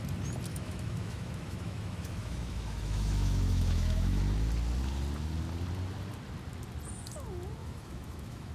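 Steady rain falling on pavement. About two and a half seconds in, a car engine swells and rises in pitch as the car drives off, then fades. Near the end a dog gives a short whimper.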